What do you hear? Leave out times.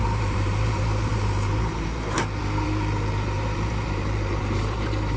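JCB 3DX backhoe loader's diesel engine running steadily under load while the hydraulic backhoe arm digs and pulls.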